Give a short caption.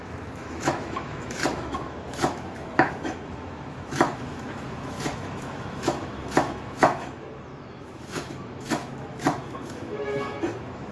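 Kitchen knife chopping green onions on a wooden cutting board.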